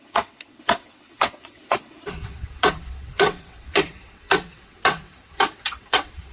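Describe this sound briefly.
Machete chopping into a short length of green bamboo on a wooden block.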